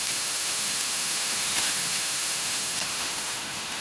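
Teriyaki-marinated chicken thighs sizzling on a charcoal grill grate over hot lump charcoal: a steady hiss with a few crackles and pops, the sharpest about three seconds in.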